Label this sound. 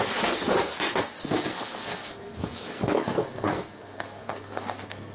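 paper rustling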